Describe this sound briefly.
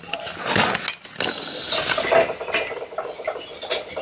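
Skinny pigs (hairless guinea pigs) eating from a food bowl.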